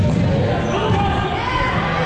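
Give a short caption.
A basketball being dribbled on a gym's wooden floor, echoing in the hall amid players' and spectators' voices.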